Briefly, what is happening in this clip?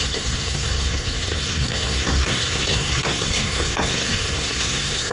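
Potatoes, onions and peppers frying with a steady sizzle in the steel inner pot of an electric pressure cooker.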